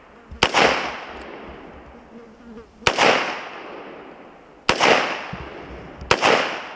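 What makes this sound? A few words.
rifle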